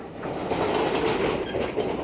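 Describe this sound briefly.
Traffic crossing a steel truss bridge overhead, its deck rumbling and clattering like a train, in two long passes. Between them the fast-flowing stream keeps up a quieter steady rush.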